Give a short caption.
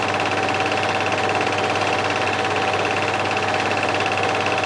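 Film projector running: a steady mechanical whir with a constant high whine, unchanging throughout.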